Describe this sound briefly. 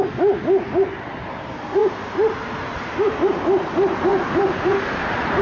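A dog barking.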